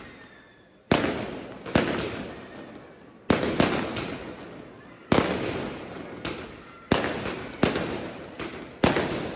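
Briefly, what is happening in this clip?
A multi-shot fireworks cake firing aerial shells.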